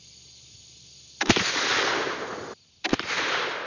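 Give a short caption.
Shots from a .40-calibre flintlock muzzleloading rifle charged with 40 grains of 3F black powder and a patched round ball.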